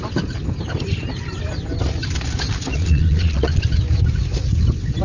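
Chickens clucking, over a low rumble that grows louder past the middle.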